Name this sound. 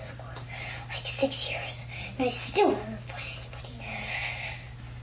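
child voice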